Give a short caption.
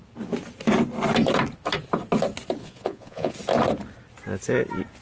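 Metal door check arm being fed through the opening in a car door, clicking, scraping and knocking against the door's sheet metal in an irregular series.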